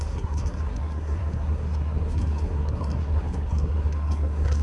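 Wind buffeting the action-camera microphone: a steady, loud low rumble, with a few light clicks near the end.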